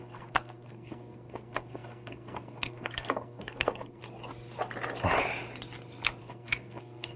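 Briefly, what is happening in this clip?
Close-miked chewing of white whelk (sea snail) meat, with many small wet clicks from the mouth.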